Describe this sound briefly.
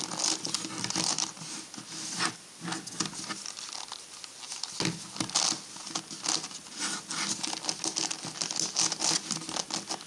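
MF8 Gigaminx puzzle being turned by hand: a continuous run of quick plastic clicks and clacks as its faces are twisted, coming in uneven runs with short pauses.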